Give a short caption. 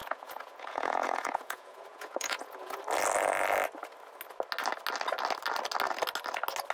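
Metal paint tins being handled on a dust-sheet-covered workbench: repeated bursts of scraping and rustling.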